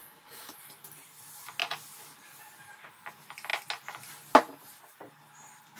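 Scattered light taps and clicks of fingers pressing out oiled dough on a marble countertop, with one sharp knock about four and a half seconds in as a glass oil bottle is set down on the stone.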